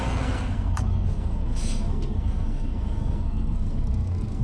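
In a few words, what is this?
truck engine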